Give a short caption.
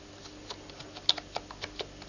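Keys on the numeric keypad of a black HP computer keyboard pressed one at a time close to the microphone.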